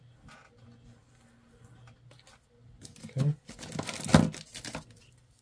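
Trading cards being handled close to the microphone: soft scattered taps and clicks, then a brief loud rustle about three and a half seconds in.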